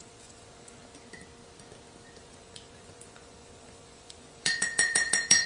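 Spoon stirring coffee in a glass mug, clinking quickly against the glass about six times a second. The clinking starts near the end, after a few seconds of faint, steady room hum.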